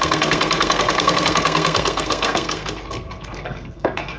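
Black Rita straight-stitch sewing machine running a seam, its needle stitching in a rapid, even rhythm that slows and stops about three seconds in. A few light clicks of the fabric and machine being handled follow, with one sharp knock near the end.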